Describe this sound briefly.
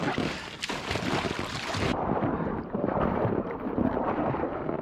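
Stream water splashing and rushing against a balloon raft drifting in the current, with wind buffeting the microphone.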